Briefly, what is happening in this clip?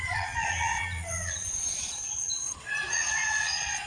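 Native chickens in a backyard flock clucking and crowing, one call after another.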